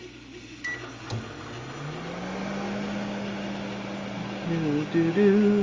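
Whirlpool over-the-range microwave oven starting up and running: a couple of clicks about a second in, then its hum rises in pitch over about a second and settles into a steady drone.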